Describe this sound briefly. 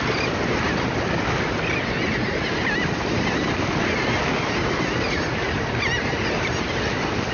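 Small waves washing against the granite blocks of a jetty, with steady wind buffeting the microphone. Faint bird calls come through here and there.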